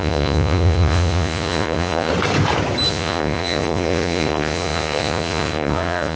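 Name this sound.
outboard motor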